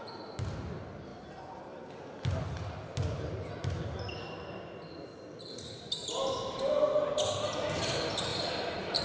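Basketball bounced a few thuds on a hardwood gym floor as a player readies a free throw, with sneakers squeaking. From about six and a half seconds in, play resumes: more sneaker squeaks and players' shouts.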